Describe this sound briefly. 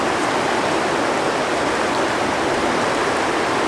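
Steady rush of river current, an even hiss of flowing water with nothing else standing out.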